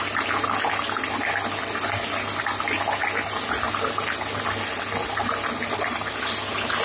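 Mathri deep-frying in hot oil in a steel kadhai over a low flame: a faint, steady sizzle with many small scattered crackles and one slightly louder click past halfway.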